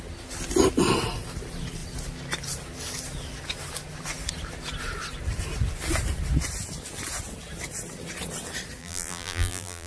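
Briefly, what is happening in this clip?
Wind rumbling on a handheld phone microphone outdoors, with the small knocks of footsteps and handling as the camera is carried.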